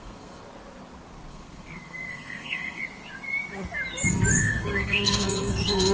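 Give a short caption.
A mason bee buzzing in flight.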